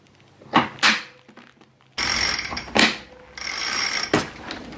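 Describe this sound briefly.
Road-shoe cleats clicking into and out of PowerTap P1 pedals.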